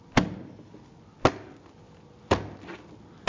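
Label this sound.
knocks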